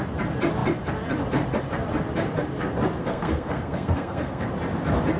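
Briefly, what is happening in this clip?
Narrow-gauge steam train running slowly into a platform, its carriage wheels clicking and clattering over the rail joints as the coaches roll past.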